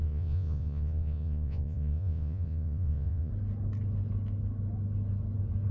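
A steady low hum with a few faint, short ticks scattered through it.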